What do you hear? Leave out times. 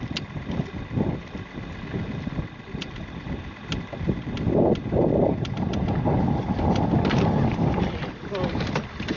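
Wind buffeting the microphone over lapping water, with knocks, rustles and clicks as a walleye is netted and handled in a rubber landing net aboard an aluminum boat. A faint steady whine sits underneath.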